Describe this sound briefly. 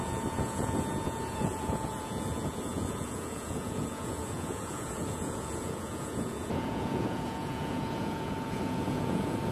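Loud steady flight-line noise from running aircraft and ground equipment.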